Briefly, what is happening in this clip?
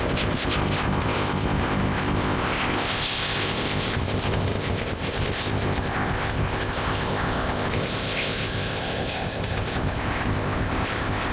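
Kart engine running steadily at speed through a lap, mostly buried under heavy wind noise buffeting an onboard camera microphone.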